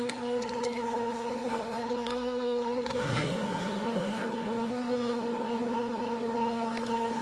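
Steady mechanical hum with a clear pitch inside a car cabin in slow traffic, shifting slightly in pitch a few times, with a few faint clicks.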